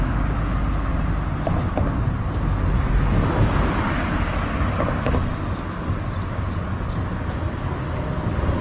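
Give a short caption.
Street traffic: cars passing one after another, the sound swelling and fading.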